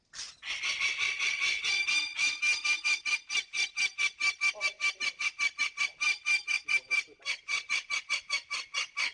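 Young peregrine falcon calling in a rapid, steady run of harsh, loud cries, about four to five a second, starting about half a second in and stopping just before the end.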